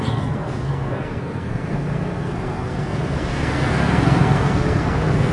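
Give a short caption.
Street traffic: a steady background of running engines.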